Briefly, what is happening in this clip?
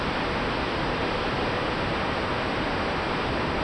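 Steady rush of airflow over the onboard camera's microphone as the small foam Eachine Micro Skysurfer flies, with a faint steady whine from its electric motor and propeller underneath.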